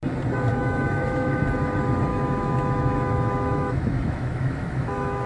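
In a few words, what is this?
car horn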